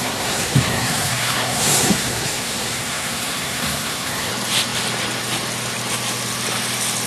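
Steady hum of a horizontal directional drilling rig's engine and pump running, under the hiss of pressurised fluid jets spraying from the drill head, with a couple of faint clicks.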